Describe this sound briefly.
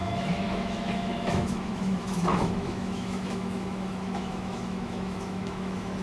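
Tram standing at a stop with a steady electrical hum.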